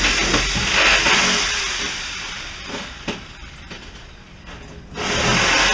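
Machine noise that fades away over a few seconds and then cuts back in sharply about five seconds in.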